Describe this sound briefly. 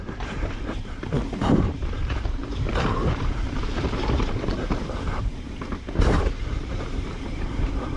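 Mountain bike riding down a rough trail: a steady rumble of tyres on dirt and wind on the rider's camera microphone, broken by frequent knocks and rattles over bumps.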